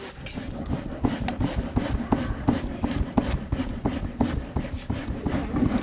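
Green papaya grated by hand on a grater, a fast run of rasping strokes.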